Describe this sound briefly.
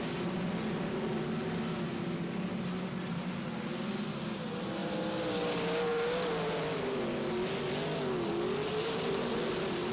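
Winged sprint cars' V8 engines racing on a dirt oval: a steady, loud wall of engine noise whose pitch wavers as the cars work through the turns.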